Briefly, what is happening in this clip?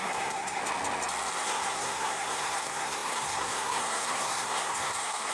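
Electric-powered cargo cable car running along its cable: a steady, loud mechanical rattle with a fast, even ticking from its drive and the pulleys running on the wire rope.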